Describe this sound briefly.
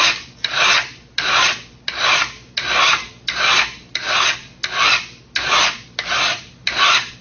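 Flat hand file rasping along the edge of a carbon-steel card scraper blank held in a vise, squaring the edge to 90 degrees.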